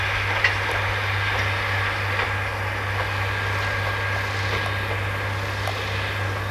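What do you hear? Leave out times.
Minami-Aso Railway trolley train Yusuge running steadily along the line behind its small diesel locomotive.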